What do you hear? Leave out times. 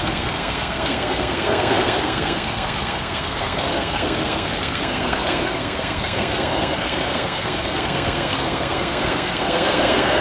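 Small fountain jets splashing into a pool, a steady rush of falling water.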